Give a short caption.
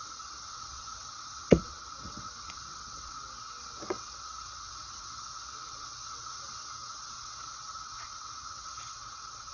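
Cicadas singing in a steady drone throughout.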